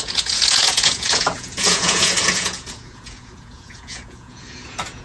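A trading-card pack wrapper being torn open and crinkled: a quick run of crackles and rustles for about three seconds, then quieter rustling with one short crinkle near the end.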